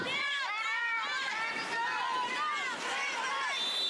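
A group of young marchers' voices shouting and chanting over one another, high-pitched and continuous.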